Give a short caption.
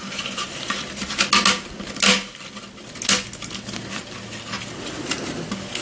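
A black-dyed 3D-printed plastic support cage being pried and snapped apart by hand, with loose printed puzzle pieces rattling inside. Irregular sharp clicks and cracks.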